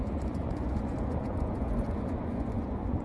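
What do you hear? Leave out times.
Meerkat digging in loose soil and grit with its claws: a run of short scratching clicks over a steady low traffic rumble.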